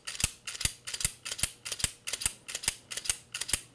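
Rapid, even mechanical clicking, about four sharp clicks a second, like a ticking or ratcheting mechanism.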